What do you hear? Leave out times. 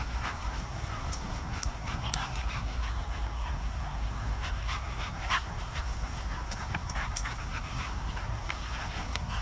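A small dog whimpering and panting as it grips and tugs a tyre hanging on a rope.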